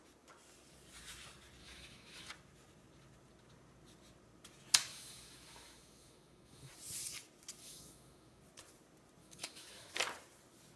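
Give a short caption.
A sheet of printer paper being handled, folded in half lengthwise and creased: short bursts of rustling and sliding paper, with a few sharp taps as the fold is pressed flat against the tabletop.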